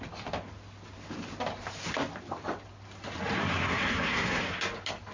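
A plug clicking into a power strip, followed by knocks and handling sounds, then a loud hissing rustle lasting about a second and a half.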